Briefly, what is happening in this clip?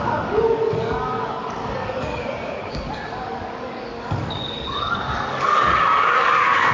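Indoor volleyball play: players' shouts and calls, with the ball being hit and bouncing on the hard court, echoing in a large sports hall.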